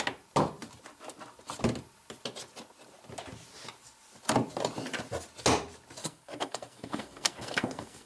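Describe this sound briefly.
Thin plastic cover panel inside a Samsung refrigerator's freezer compartment being worked loose and pulled out by hand: irregular plastic clicks, creaks and knocks as its clips give, with rustling between them.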